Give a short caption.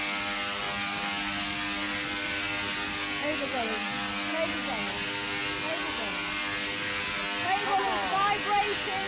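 High-voltage electrical arcs from a spark machine, a loud, steady crackling buzz that runs on without a break, with an electrical hum beneath it.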